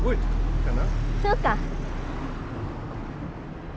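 Street traffic: a low vehicle rumble, loudest in the first two seconds and then fading, with brief snatches of voices.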